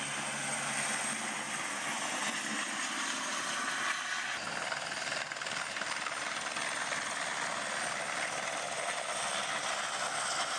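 Helicopter flying low past, with steady loud rotor and engine noise. About four seconds in its low hum drops away, leaving a broad rushing sound.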